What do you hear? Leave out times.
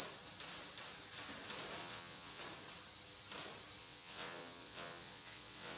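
Steady high-pitched chorus of insects, the loudest sound throughout. Faint scattered taps and clinks of hand work on the engine's aluminium timing cover sit under it.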